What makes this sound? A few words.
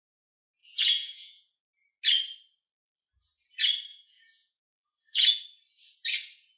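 budgerigar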